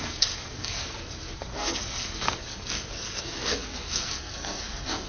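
A clear plastic bag crinkling and rustling as it is tucked into a wheelchair backrest's fabric cover while the cover's zipper is pulled partly closed. It is an irregular soft crackling, with one sharp click about half a second in.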